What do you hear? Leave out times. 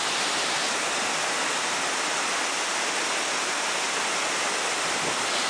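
Tall waterfall with an 88 m drop pouring in heavy flow: a steady, dense rush of falling water.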